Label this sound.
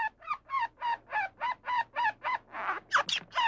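squirrel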